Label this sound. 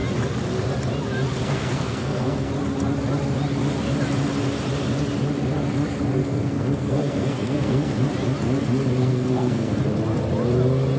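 jet ski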